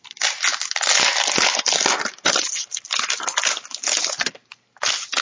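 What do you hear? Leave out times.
Foil wrapper of a Panini Certified football card pack being torn open and crinkled in the hands, in a run of irregular crackling bursts.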